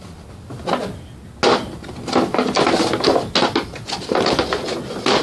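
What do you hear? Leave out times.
A large thin printed paper sheet being handled and folded by hand: irregular rustling and crinkling with several sharp paper crackles.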